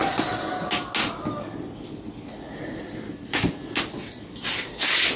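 A metal cooking pot clinking and knocking against glass plates as thick cornmeal porridge is poured out: a few sharp clicks, the loudest about a second in, and a short scraping rush near the end.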